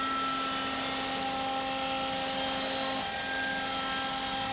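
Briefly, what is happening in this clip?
CNC milling machine face-milling an aluminium plate.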